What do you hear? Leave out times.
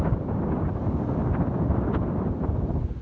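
Wind rushing over the microphone, mixed with the road noise of a moving car.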